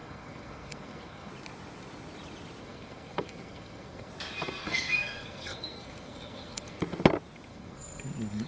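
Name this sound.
tape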